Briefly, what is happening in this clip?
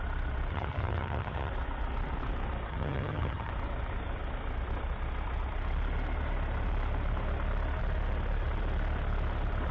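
1957 Massey Ferguson 35's 2.3-litre four-cylinder diesel engine running steadily while the tractor pulls a two-furrow plough.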